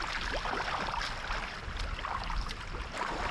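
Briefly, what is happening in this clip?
Shallow sea water lapping and splashing at the shoreline, with many small irregular splashes over a low, steady rumble.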